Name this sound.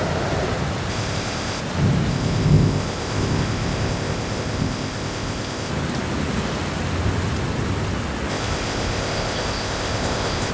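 rain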